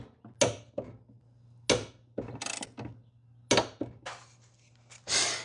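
Ratcheting torque wrench tightening an inverter wire terminal: a series of sharp ratchet clicks and short ratchet runs, with a longer rasp near the end. The terminal is being cranked tighter than its 93 inch-pound spec, which the owner puts down to the wrench not being set properly.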